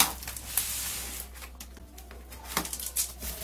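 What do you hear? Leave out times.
Scissors slitting the packing tape on a cardboard shipping box, with sharp snips and clicks and the rustle and scrape of tape and cardboard flaps being pulled open.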